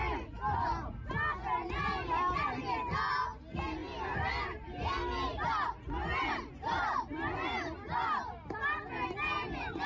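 A squad of young girl cheerleaders shouting a cheer in unison, loud chanted syllables in a steady rhythm.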